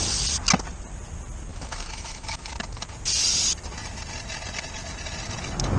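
Aerosol can spraying in three short hissing bursts, one about halfway through and one near the end, with a sharp click about half a second in and light scraping and handling between, as a valve cover is cleaned by hand.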